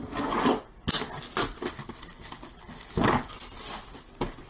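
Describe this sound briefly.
Cardboard puck box being handled and opened by hand. A few sharp knocks and taps come first.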